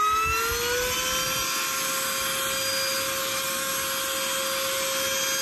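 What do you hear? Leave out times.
DriveMo cordless handheld vacuum's motor running with a steady high whine.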